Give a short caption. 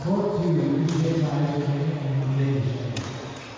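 Badminton rally.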